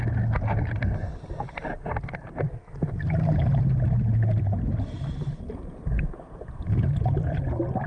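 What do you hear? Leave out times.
Diver breathing through a regulator underwater: a short hiss on each inhale.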